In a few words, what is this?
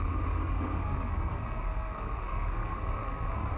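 motorcycle engine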